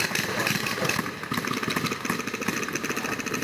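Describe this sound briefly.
Several paintball markers firing in rapid, overlapping strings, a continuous dense rattle of pops.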